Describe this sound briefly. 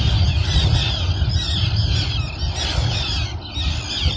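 A large flock of seabirds calling continuously in high, overlapping squeals and chatter over a low steady rumble.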